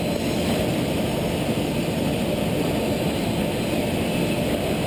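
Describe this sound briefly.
Homag BAZ 32/50K Optimat CNC machining centre running, a loud steady machine noise.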